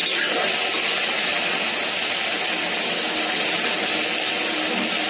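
Sliced onions and tomatoes sizzling steadily in hot oil in a kadhai, with a brief scrape of the spatula stirring them near the start.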